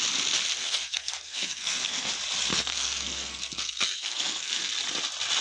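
Plastic packaging crinkling and rustling continuously as a wrapped suit packet is handled and shaken open.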